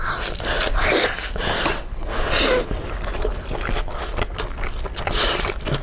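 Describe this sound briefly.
Close-up eating sounds of pork being bitten and chewed, with many quick wet mouth clicks and smacks.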